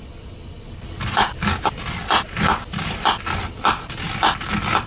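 Kitchen knife chopping a white onion on a plastic cutting board. There are about nine sharp knocks of the blade on the board, roughly two a second, starting about a second in.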